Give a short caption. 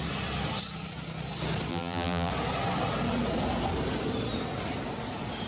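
Steady low rumble of a running engine.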